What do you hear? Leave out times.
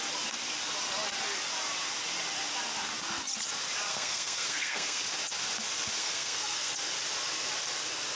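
Steady rush of churning water along a river-rapids raft ride.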